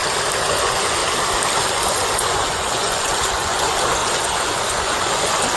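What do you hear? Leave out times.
Shallow burn running over a stony bed: a steady, continuous rush of flowing water.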